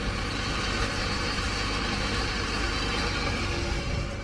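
Water pump running steadily with a low mechanical hum, drawing lake water up through large flanged intake pipes.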